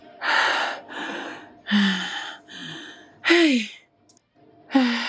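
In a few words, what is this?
human voice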